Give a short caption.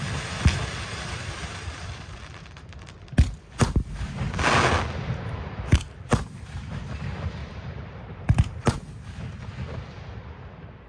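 Aerial firework shells launching and bursting: about nine sharp bangs, several coming in close pairs, over a lingering rumble.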